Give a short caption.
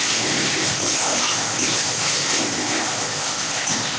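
Onions, garlic paste and ginger paste sizzling in hot oil in a metal kadhai while a steel spatula stirs and scrapes the pan in short strokes.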